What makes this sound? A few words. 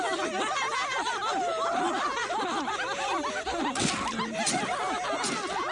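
laughter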